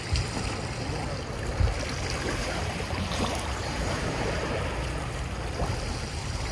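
Small sea waves lapping and washing against concrete shore steps, with a low wind rumble on the microphone. Two brief low bumps about half a second in and again a second and a half later.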